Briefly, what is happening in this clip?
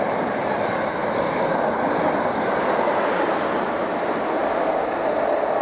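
Locomotive-hauled passenger train of Mark 3 coaches behind a Class 90 electric locomotive passing at speed, with a continuous rumble and clatter of wheels on rail.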